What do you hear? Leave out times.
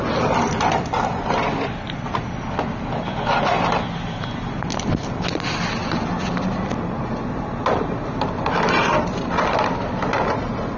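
Toy packaging being handled and opened: irregular scraping and crackling with sharp clicks.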